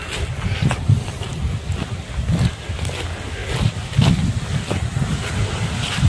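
Footsteps on leaf-strewn soil, faint soft steps about once a second.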